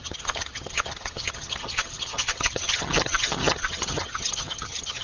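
A puppy eating from a bowl of noodles and vegetables: chewing and biting as a fast, irregular run of small clicks, with a few heavier bites about three seconds in.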